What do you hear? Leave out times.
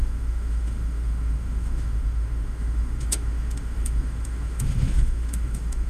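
Car cabin noise while driving slowly: a steady low rumble of engine and tyres, with scattered small clicks and rattles.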